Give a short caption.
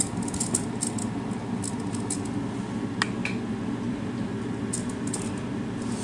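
Light scratching and rustling from a kitten's paws batting a feather wand toy across an upholstered bench, in two flurries.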